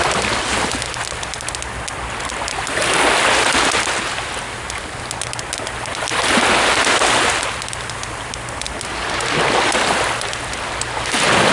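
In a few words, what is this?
waves and campfire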